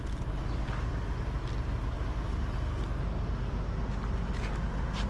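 Diesel truck engine idling steadily, a low rumble, with a few faint clicks.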